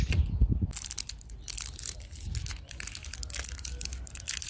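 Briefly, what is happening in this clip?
Crinkling and tearing of plastic and foil candy wrappers as packets are opened and emptied, with candy pieces clicking into a wooden tray and a few dull thumps from handling.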